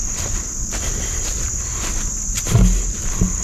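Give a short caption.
A steady, high-pitched insect chorus over footsteps on a trail.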